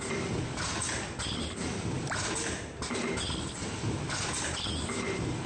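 Automatic ultrasonic mask ear-loop welding machine running, its cycle repeating roughly once a second. Each cycle brings air hisses and clacks from its pneumatic cylinders, along with short high-pitched tones.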